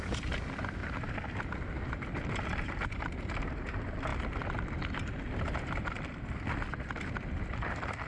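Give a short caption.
Mountain bike riding fast down a rocky dirt trail: knobby tyres rolling over dirt and loose stones, with the bike rattling and clattering over the bumps and wind noise on the microphone.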